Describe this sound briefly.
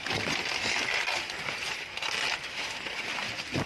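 Maize leaves and husks rustling as hands work through the corn plants, with several sharp cracks.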